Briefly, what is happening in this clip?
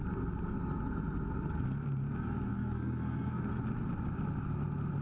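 Kawasaki KVF650 ATV's V-twin engine running under way on a dirt trail, its pitch rising and falling several times with the throttle.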